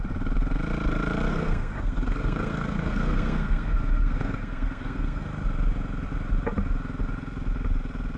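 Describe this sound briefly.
Dirt bike engine running under way, heard from a helmet-mounted camera, its revs swelling and easing.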